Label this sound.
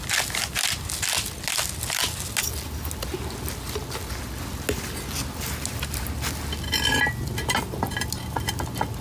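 spice shaker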